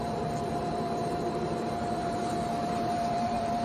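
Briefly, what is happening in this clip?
ALDOOSANLE CNC lathe running steadily: a continuous machine hum from the spindle and drives as the turret tooling works the spinning workpiece.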